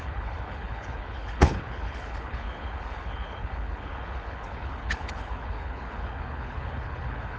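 Steady rumble and hiss of jet aircraft engines at an airport, with a sharp click about two seconds in and a fainter one about five seconds in.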